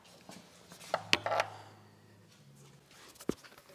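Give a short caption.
Metal parts knocking and clanking as the rear mount and subframe are worked into place by hand under a Mitsubishi Evo 8. There are scattered single knocks.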